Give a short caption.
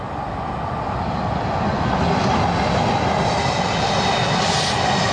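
Class 66 diesel locomotive passing at speed with a long train of hopper wagons.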